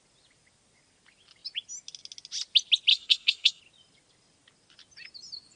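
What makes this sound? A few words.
songbird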